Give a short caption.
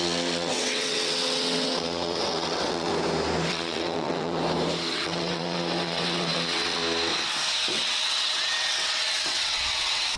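Handheld power cutter sawing through the sheet-metal roof of a Chevrolet Silverado single-cab truck, cutting the opening for a sunroof. A steady whine with a rough cutting noise over it, its pitch shifting several times.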